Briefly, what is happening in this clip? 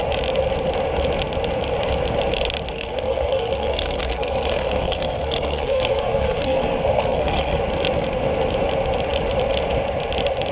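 Steady wind rush and rumble on the microphone of a camera mounted on a moving road bike, mixed with rolling noise from the road.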